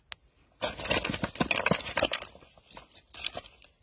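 A large freshly caught fish thrashing in a woven landing net on stony ground: a loud flurry of slaps and knocks for about a second and a half, then a few scattered knocks as it settles.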